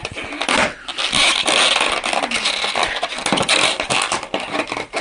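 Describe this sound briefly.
Border collie chewing and biting a twisted latex modelling balloon: the taut rubber squeaks and creaks under its teeth, with sharp clicks and crinkly scraping in irregular spells.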